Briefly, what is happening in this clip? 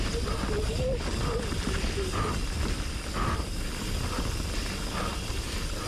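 Wind buffeting a GoPro microphone and knobbly tyres rumbling over a loose dirt trail as a Commencal Meta HT hardtail mountain bike descends, with short knocks and rattles from the bike over rough ground.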